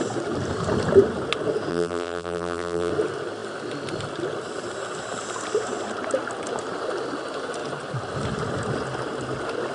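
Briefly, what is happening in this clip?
Scuba regulator breathing underwater.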